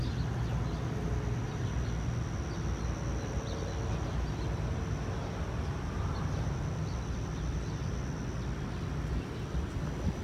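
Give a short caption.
Outdoor ambience.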